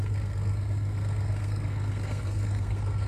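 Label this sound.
train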